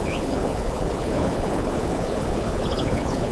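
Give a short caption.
Steady rushing wind over an open field, with small birds chirping in brief quick runs of high notes scattered throughout.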